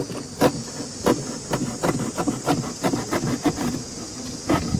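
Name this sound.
cardboard cutting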